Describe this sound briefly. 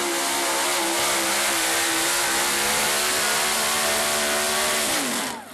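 Super stock 4x4 pulling truck's engine revving up and running flat out under load as it drags the sled.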